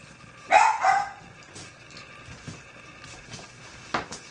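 A single short, high yelp from a small dog about a second in. Two light clicks follow near the end.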